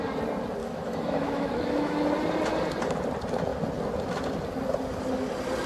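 Steady rumble of wheels rolling over rough street asphalt while moving along at riding speed.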